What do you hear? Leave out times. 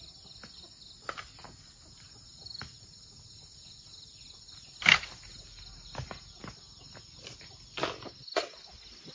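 Steady high-pitched chirring of insects.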